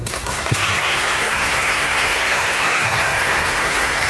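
Audience applauding at the end of a talk. The clapping builds within the first second and holds steady.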